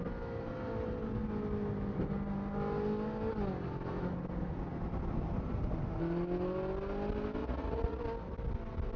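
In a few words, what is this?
car engine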